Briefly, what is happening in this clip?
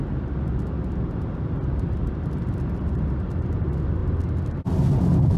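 Steady road and engine rumble heard from inside a car driving at highway speed, starting after a brief silence.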